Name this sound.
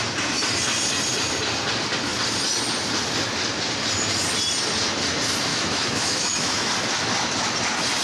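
freight train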